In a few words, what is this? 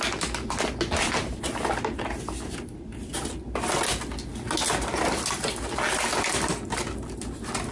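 plastic packaging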